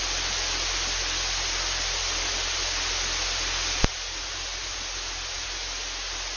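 Loud, steady hiss of static with a low hum under it, from the livecam's microphone. A single click about four seconds in, after which the hiss drops slightly quieter.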